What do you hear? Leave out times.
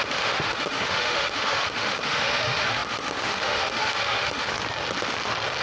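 Fireworks going off in quick succession.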